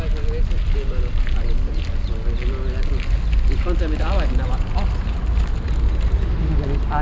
cologne, stadtgarten, weg, schranke
parkambiencen
project:
klang raum garten - fieldrecordings
7 May, ~21:00